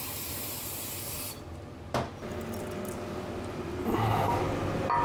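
Compressed-air blow gun hissing steadily as a transmission part is blown clean, cutting off about one and a half seconds in. A sharp click follows, then the rubbing and clinking of steel gear parts being handled as the shaft is fitted into the aluminium transmission case.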